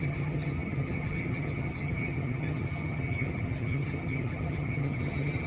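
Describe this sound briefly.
Steady running noise of a vehicle: an even low rumble with a constant higher hum over it.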